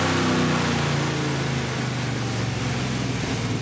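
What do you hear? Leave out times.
Ford 289 small-block V8 in a Mercury Comet, running on a Holley Terminator EFI throttle body, making a full-throttle baseline pull on a chassis dyno. The revs climb.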